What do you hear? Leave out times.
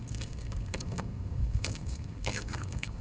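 Water lapping and splashing against the hull of a small boat drifting at sea, over a steady low wind rumble, with scattered small splashes and clicks.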